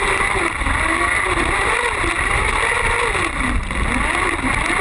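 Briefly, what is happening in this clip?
Car-cross buggy's motorcycle engine at race pace on a dirt track.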